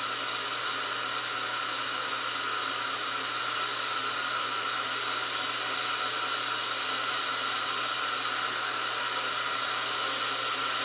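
Steady rush of a waterfall and whitewater rapids, played through a television's speakers and heard in the room.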